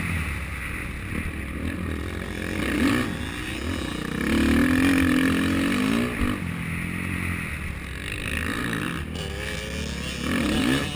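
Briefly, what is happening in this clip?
Motocross bike engine revving up and dropping back again and again as the rider accelerates and shifts along the dirt track, heard from the rider's helmet.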